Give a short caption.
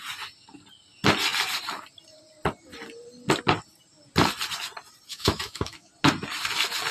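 Hands salting raw fish in a plastic basin: irregular short bursts of grainy rubbing and scraping, with clicks and knocks against the tub, as salt is shaken from a small plastic bag and worked into the fish.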